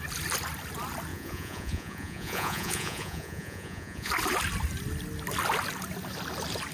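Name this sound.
waves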